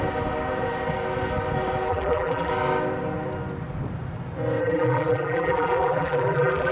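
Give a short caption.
Diesel freight locomotive's multi-chime air horn sounding the grade-crossing signal: two long blasts, one short and a final long blast, over the low rumble of the locomotives' diesel engines. After the horn stops, the steady engine rumble carries on as the locomotives pass.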